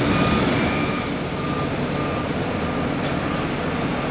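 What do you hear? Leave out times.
Airport apron noise: a steady roar of aircraft and ground equipment.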